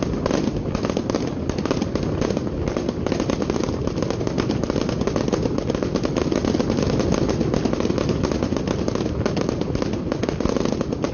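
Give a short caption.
Fireworks display: a rapid barrage of bangs and crackling from shells and crackling-star effects.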